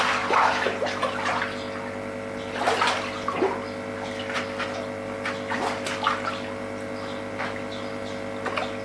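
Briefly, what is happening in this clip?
A hooked fish thrashing and splashing at the surface of a small pond as it is played on a rod.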